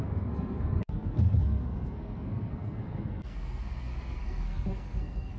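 Steady low rumble of road and engine noise inside a moving car, broken by a brief dropout about half a second in where the footage is cut.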